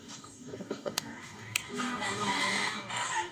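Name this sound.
rooster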